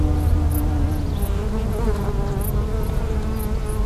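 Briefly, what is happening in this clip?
Insects buzzing: a steady, slightly wavering drone.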